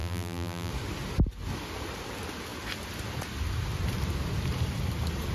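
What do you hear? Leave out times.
Steady rain falling on leaves and wet ground, a continuous hiss with scattered drop ticks over a low rumble.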